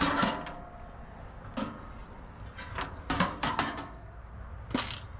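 Sheet-metal top and wire fan guard of a heat pump's outdoor unit clanking and rattling as they are lifted off the cabinet: about half a dozen sharp metal clatters.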